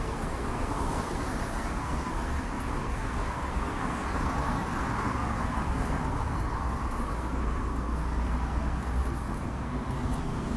Soundscapes > Urban
Heavy city traffic during rush hour. This is not recorded from a steady spot. It is recorded while I am walking through the traffic for about 2 kilometers. At first on a big avenue and then on a kind of a smaller street that leads to the metro station. My footsteps are NOT heard. What is hears is just the traffic with occasional cars, trucks, motorcycles passing by. Also, while walking I am passing through points that a sound is coming out from a radio, or a bit of small talk is heard.